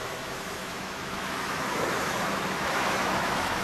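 Road vehicle noise: a steady low engine hum with a wash of traffic noise that grows louder about two seconds in and then holds.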